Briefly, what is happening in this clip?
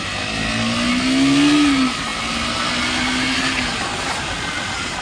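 Motorcycle engine accelerating under the rider.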